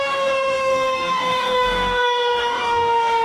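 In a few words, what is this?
siren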